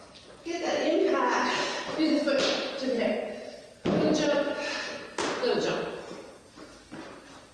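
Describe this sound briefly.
Sneakers thumping and tapping on a plastic aerobic step platform in quick, uneven step-ups and step-downs.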